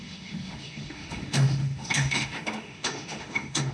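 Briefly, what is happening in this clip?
Steel wrenches clicking and clinking against a fuel line fitting as it is tightened with a line wrench and a backup open-end wrench. The sharp metallic clicks come in irregular clusters as the wrenches are repositioned and turned.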